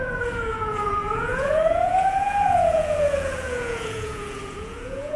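Emergency vehicle siren wailing, its pitch rising and falling slowly, about one full rise and fall every three and a half seconds. It is loudest in the middle and fades a little near the end.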